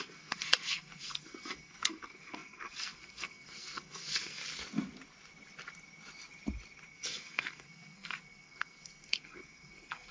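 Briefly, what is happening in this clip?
A person eating lamb chops and rice: chewing with irregular clicks and scrapes of cutlery and dish. A faint steady high whine runs underneath.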